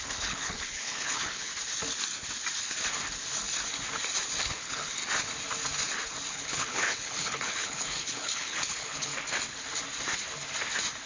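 Snowshoe footsteps crunching through snow as several people walk, with a steady hiss under a walking-pace rhythm of steps.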